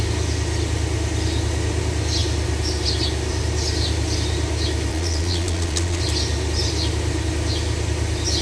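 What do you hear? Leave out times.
Steady low mechanical rumble, like a running engine or machine.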